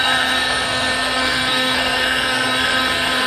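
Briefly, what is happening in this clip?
Milwaukee M18 cordless heat gun blowing steadily, a constant rush of fan and hot air, heating a decal's adhesive to loosen it for peeling.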